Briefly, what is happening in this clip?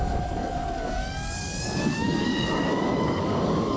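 DJI FPV drone's motors and propellers whining as heard from the GoPro mounted on the drone.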